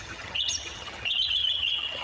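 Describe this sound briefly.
A small songbird singing sharp 'tembakan' phrases: quick runs of high chipping notes and downward-slurred whistles, repeated in bursts with short pauses between.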